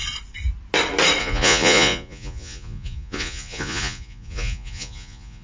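White metal tubes of an IKEA Mulig clothes rack clinking and knocking together as they are handled, with several sharp clatters in the first half and lighter scraping and rustling against the cardboard packaging after.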